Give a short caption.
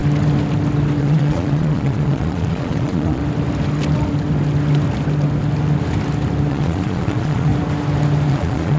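River ferry under way: its engine runs with a steady low hum while water rushes and splashes along the hull.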